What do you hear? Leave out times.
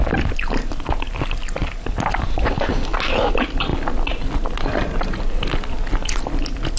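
Close-miked eating of firm green jelly: repeated bites and chewing, heard as a steady run of irregular short mouth clicks and smacks.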